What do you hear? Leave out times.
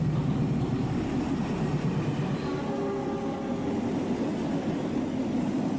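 Battery-powered toy trains running on plastic track: a steady, loud whirring and rattling of the small motors and wheels on the rails.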